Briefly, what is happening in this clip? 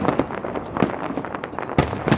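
Aerial firework shells bursting in a continuous barrage: many sharp bangs in quick succession, loud and unbroken.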